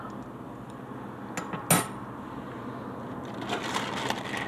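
Handling of a plastic microwave meal tray and its film: a sharp click about one and a half seconds in, then light crinkling of the plastic film being moved near the end.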